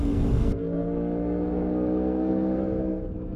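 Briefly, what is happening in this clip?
Aprilia Tuono V4 Factory's V4 engine pulling hard while riding, its pitch rising under throttle and dropping back several times.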